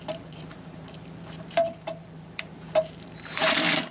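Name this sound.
power drill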